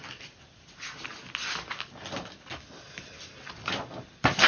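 Paper notebook pages being leafed through, a run of soft rustles and flicks with one louder page rustle near the end.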